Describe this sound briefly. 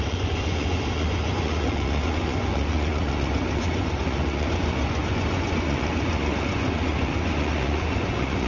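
Diesel locomotive engine idling with a steady low hum.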